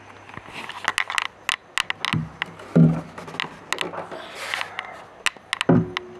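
Strings of an aeolian harp plucked by finger: a run of sharp, uneven plucks and clicks, a couple of which sound as short notes, one ringing on for about a second late on.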